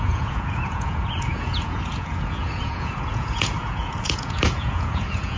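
Wood campfire burning quietly, with three sharp pops from the burning wood in quick succession a little past halfway.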